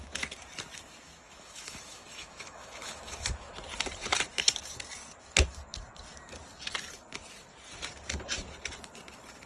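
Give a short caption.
Tarot cards being shuffled and handled by hand, with soft flicks, rustles and taps of card stock as cards are pulled and laid on the table.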